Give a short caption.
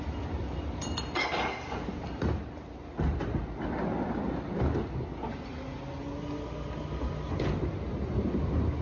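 Heil 5000 rear-loader garbage truck running while plastic trash carts are rolled up and tipped into its hopper: repeated clattering, knocking and metal clanks over the engine.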